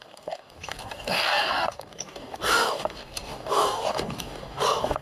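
A man breathing hard in rhythmic rushes about once a second, straining while he fights a big fish on rod and reel, with light clicks in between.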